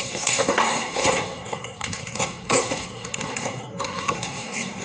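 Plastic water bottles clattering and crinkling as they are handled, with scattered sharp knocks, the loudest about two and a half seconds in.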